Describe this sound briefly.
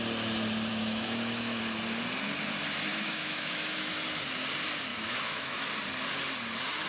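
Super Stock/Pro Stock class pulling tractor's engine at full throttle, dragging the weight sled.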